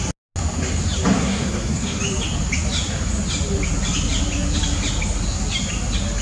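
Outdoor ambience: a steady high-pitched whine with many short high chirps scattered through it and a low rumble beneath. The sound cuts out completely for a moment about half a second in, and there is a single soft knock just after.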